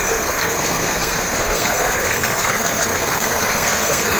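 Thick yogurt-and-spice masala bubbling and sizzling steadily in an aluminium pot as it is fried down until the oil separates.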